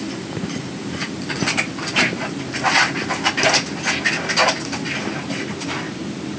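Bearded dragon's claws scratching and scrabbling against the glass of its tank as it glass-surfs: a faint, irregular run of short scrapes starting about half a second in, strongest near the middle and stopping about a second before the end.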